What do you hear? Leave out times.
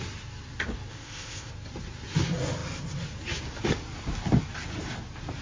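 Soft knocks and thumps from handling in a small room.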